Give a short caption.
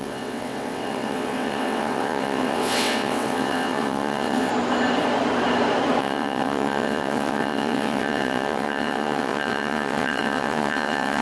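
NJ Transit PL42AC diesel locomotive pulling a passenger train into the station, its engine and wheels growing steadily louder as it comes close and passes.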